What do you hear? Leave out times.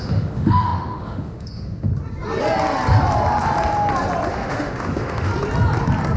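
Basketball game on a hardwood gym floor: a basketball dribbled in repeated thumps, sneakers squeaking, and voices of players and spectators over it, echoing in the large hall.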